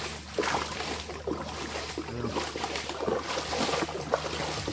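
Water splashing and sloshing as wooden canoes are bailed out by hand with a plastic scoop and a basin, in irregular scoop-and-toss splashes.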